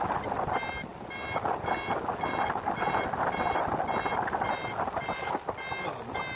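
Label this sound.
variometer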